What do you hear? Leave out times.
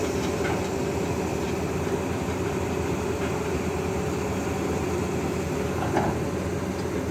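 A CAT hydraulic excavator's diesel engine running steadily under load as the boom and bucket swing, with a few clanks from the working machine.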